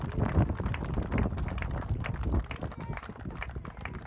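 A small crowd applauding, many hands clapping at once.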